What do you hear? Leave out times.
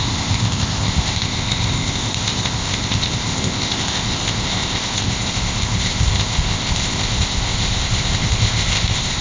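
Beef burger patties sizzling on a cast iron griddle over a small gas stove: a steady hiss and fine crackle with scattered small pops.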